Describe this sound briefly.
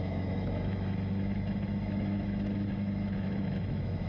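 Dirt-track stock car's engine heard from inside the cockpit, running loud and steady, its pitch rising and falling as the throttle is worked.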